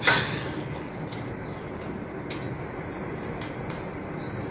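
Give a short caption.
Small plastic toy-figure parts being pressed out of their card and fitted together by hand: faint scattered clicks.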